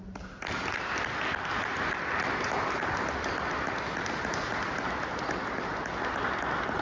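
Audience applauding, a dense patter of hand claps starting suddenly about half a second in and carrying on steadily.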